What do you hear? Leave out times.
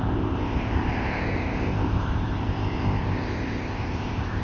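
Road traffic going by.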